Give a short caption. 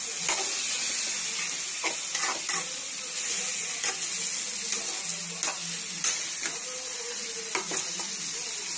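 Chicken curry with onion and tomato sizzling in a steel pan as it is stirred.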